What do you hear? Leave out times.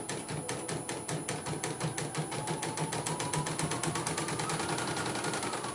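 CNY portable computerised embroidery machine, casing off, stitching a design on a test run after repair.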